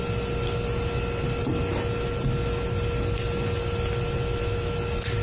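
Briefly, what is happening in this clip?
Steady electrical hum in a small room, with a few faint clicks and two brief soft scrapes as a wooden ladle serves stew from a clay pot onto rice.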